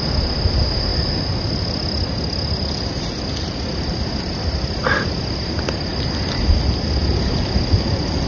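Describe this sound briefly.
Night insects trilling steadily at one high pitch, faint.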